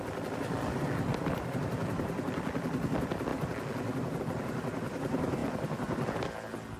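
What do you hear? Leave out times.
Utility helicopter hovering low overhead on a long line, its rotor blades beating in a fast, steady chop.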